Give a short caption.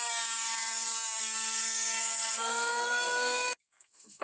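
Electric hand planer running on a wooden slab, a steady motor whine whose pitch dips and recovers a few times as the blades take the cut.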